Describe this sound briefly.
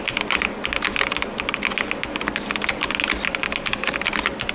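Typing on a CannonKeys Brutalist v2 1800 custom mechanical keyboard with a metal case and thick, tall sculpted keycaps.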